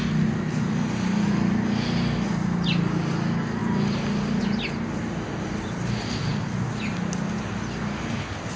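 Garden ambience: a steady low rumble under a handful of short, high, falling bird chirps every second or two.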